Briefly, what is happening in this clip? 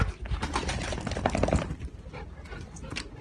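Golden retriever panting and snuffling up close.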